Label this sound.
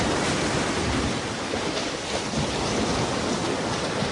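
ocean waves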